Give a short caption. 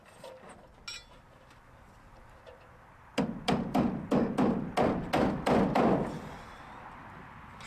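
Hammering on wood at a barn's roof-edge trim: scattered knocks and taps with some scraping of wood.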